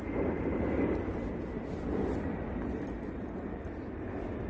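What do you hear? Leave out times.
Airplane engine noise from a plane flying near an airport: a steady low rumble with swells in loudness and a faint high steady tone.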